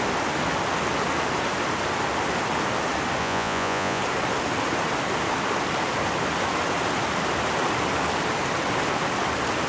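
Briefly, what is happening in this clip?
Steady rush of a fast-flowing river, unchanging throughout.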